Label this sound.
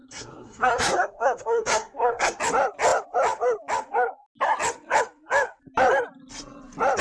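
dog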